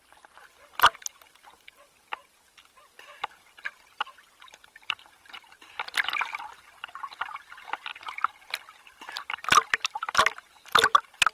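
Small sea waves slosh and lap against a camera held at the waterline, with sharp splashes near the start and several more in the last few seconds, and a longer wash of water about halfway through.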